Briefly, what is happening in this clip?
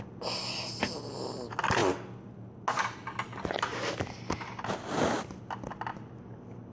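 Plastic Lego bricks and minifigures clicking and tapping against a Lego baseplate in many irregular sharp clicks as they are moved about by hand. A child's breathy, hissing mouth noises and short vocal sounds come in now and then.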